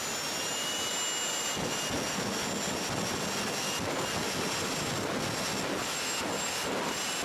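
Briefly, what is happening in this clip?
Jet dragsters' turbojet engines running loudly at the starting line: a continuous jet roar with a steady high whine.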